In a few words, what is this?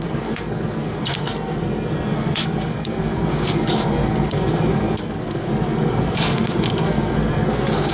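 plastic bag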